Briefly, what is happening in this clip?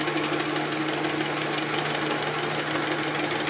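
Manual metal lathe running, its chuck spinning while a cutting tool turns a small steel firing pin: a steady hum under a dense, fast ticking.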